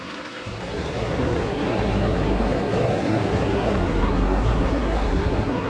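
Fast-flowing mountain river rushing over rocks, a steady loud roar of water that builds about half a second in.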